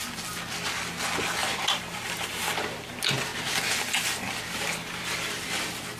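Close-miked eating sounds: chewing on a chicken wing, with a paper napkin rustling against the mouth and a few sharp mouth clicks, the loudest about one and a half, three and three and a half seconds in.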